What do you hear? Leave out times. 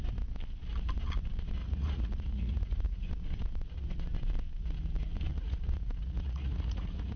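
Boeing 737-200's JT8D turbofan engines heard from inside the cabin while the airliner taxis after landing.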